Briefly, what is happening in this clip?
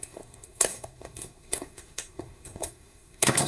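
Kitchen scissors snipping through the shell of a king crab leg: a run of separate sharp crunching snips.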